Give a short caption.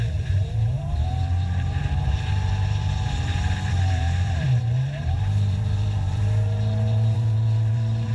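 Kawasaki jet ski engine running under way.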